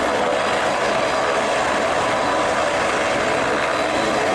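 ATR 72 turboprop taxiing, its engines and propellers making a steady drone with a hum running through it.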